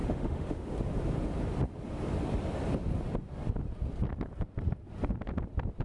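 Passenger train running along the track, heard from on board: a steady rumble and rush of air with wind buffeting the microphone, and a run of rapid rattling clicks from about three seconds in.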